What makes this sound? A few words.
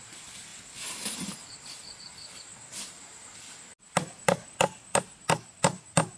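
chopping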